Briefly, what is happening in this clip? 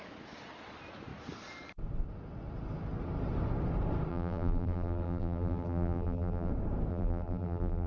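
Loud, steady low rumble of a road vehicle heard from inside the cabin while driving on a snow-covered road.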